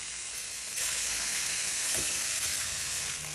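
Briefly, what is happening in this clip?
Flour-coated chicken drumsticks frying in a pan of hot oil.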